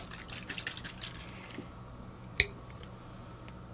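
Water and sugar sloshing in a plastic graduated cylinder shaken by hand to dissolve the sugar, a run of small liquid splashes and clicks that stops about two seconds in. A little later comes a single sharp knock as the cylinder is set down upright on the wooden table.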